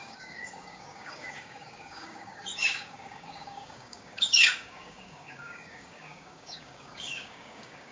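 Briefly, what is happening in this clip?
Kākā parrot calling, with loud calls in short bursts.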